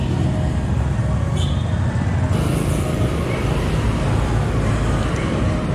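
Steady road traffic noise with a heavy low rumble. The sound shifts slightly at a cut about two seconds in.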